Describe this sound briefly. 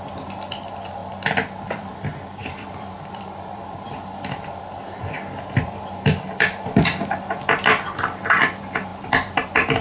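K'nex plastic rods and connectors clicking and snapping together, with pieces knocking on a wooden tabletop. The sharp clicks come in clusters.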